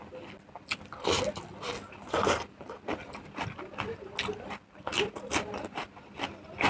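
Close-miked eating sounds: chewing, wet mouth smacks and crisp bites, including bites of a raw cucumber slice, with the loudest bite about one and a half seconds in.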